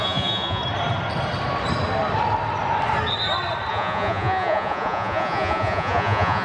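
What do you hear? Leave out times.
Basketball game sounds in a large, echoing gym: a ball bouncing on the hardwood court, brief high sneaker squeaks, and players' and spectators' voices calling out.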